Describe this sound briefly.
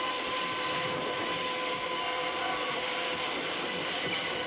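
Konan Railway 6000-series electric train (ex-Tokyu 6000) running, heard from the driver's cab.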